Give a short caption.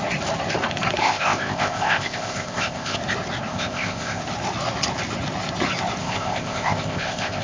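A husky and a large black shaggy dog play-fighting, panting hard in quick rhythmic breaths, with scattered sharper noises.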